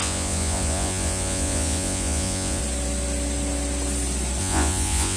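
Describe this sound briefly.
Hitachi hydraulic excavator's diesel engine running steadily as the machine digs and slews, with a few sharp clanks from the working arm and tracks.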